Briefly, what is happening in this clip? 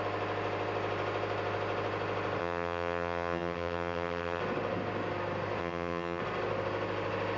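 Truck diesel engine running steadily to drive the hydraulics of a truck-mounted loader crane during a lift.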